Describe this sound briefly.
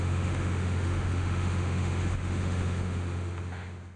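Boat engine running at a steady, constant speed, a deep even hum.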